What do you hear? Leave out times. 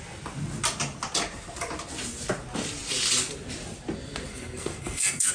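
Saint Bernard puppies' claws clicking and pattering on a slippery tiled floor as they walk about.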